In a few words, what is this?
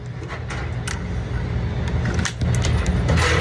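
rifle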